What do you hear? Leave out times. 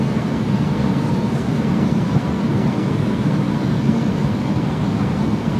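Room tone: a steady low hum with no distinct events.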